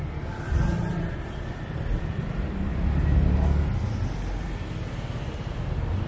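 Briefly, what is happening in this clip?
Road traffic passing on a city street.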